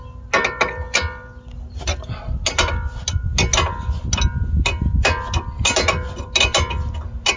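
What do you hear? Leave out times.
A metal spanner worked back and forth on a Ford Territory's ball joint nut: an irregular string of sharp metallic clicks and clinks, some in quick runs.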